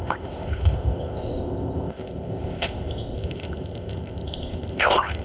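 Small water sounds as fish are let go by hand into shallow water, with one short, louder splash about five seconds in as a sunfish drops back into the water.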